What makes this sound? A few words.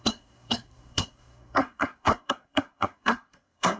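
bucket drum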